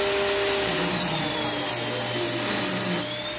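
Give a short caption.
Bosch table saw running with a steady whine.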